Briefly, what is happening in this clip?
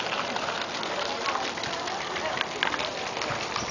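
Outdoor background of faint, indistinct voices chattering at a distance, with scattered short clicks and ticks.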